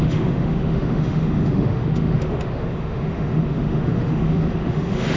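Steady low rumble of a boat's engine running, mixed with wind on the microphone; a louder rush of wind near the end.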